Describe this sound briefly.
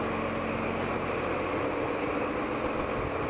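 Ship's engine-room machinery running.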